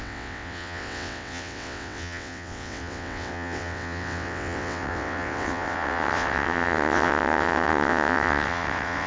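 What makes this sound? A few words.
ambient noise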